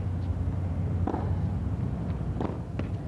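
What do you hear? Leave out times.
Tennis rally.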